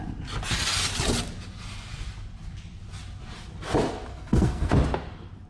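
Polystyrene foam packing tray scraping and rustling against a cardboard box as it is lifted out, then three knocks in quick succession a little past the middle.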